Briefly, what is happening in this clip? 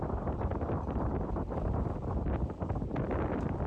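Loud, continuous wind buffeting the microphone over the rush of water around a sailing catamaran under way.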